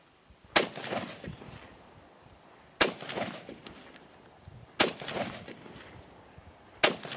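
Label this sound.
rifle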